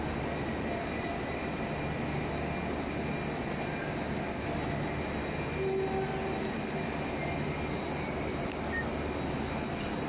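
Steady rumbling drone of a large railway station, the hum of trains and machinery under the station roof. A short tone sounds about five and a half seconds in.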